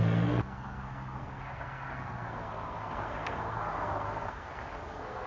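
A steady low engine hum cuts off abruptly less than half a second in. It gives way to quieter outdoor road-traffic noise that swells and then eases off about four seconds in.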